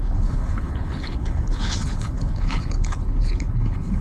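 Biting into and chewing a breaded fried chicken sandwich, with faint irregular crunches and small clicks.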